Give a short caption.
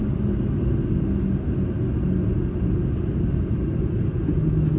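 Inside a Shinkansen car: a steady low rumble from the running train.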